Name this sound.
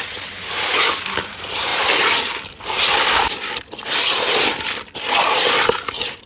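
fish rubbing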